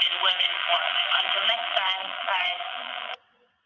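A person's voice, thin and narrow like speech heard over a radio or telephone, that cuts off suddenly about three and a half seconds in.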